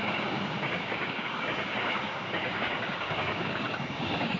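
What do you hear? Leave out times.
Diesel locomotive horn sounding one long steady blast.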